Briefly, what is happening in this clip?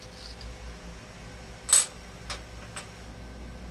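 Steel toe clamps and fixturing hardware clinking and tapping against a steel machine table.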